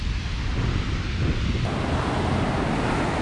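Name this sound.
wind and surf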